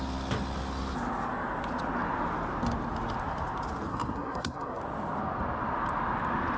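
BMW F90 M5's twin-turbo V8 running steadily. About a second in, an even rush of tyre and road noise from the moving car takes over. There is a sharp click about four and a half seconds in.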